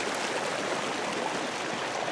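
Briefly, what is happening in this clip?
Muddy flash-flood water rushing and churning across a gravel road in a steady roar.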